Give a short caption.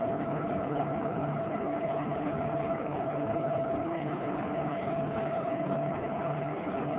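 Slitting line machinery running steadily: an even mechanical hum with a constant high whine from its motors and drives, unchanging throughout.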